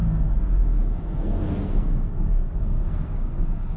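A car being driven: steady low engine and road rumble heard from inside the cabin, with a faint swell of noise around the middle.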